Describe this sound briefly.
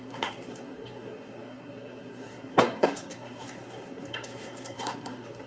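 Metal canning lids and screw bands clinking against glass mason jars as they are set on and turned down not tight. There are several separate clinks.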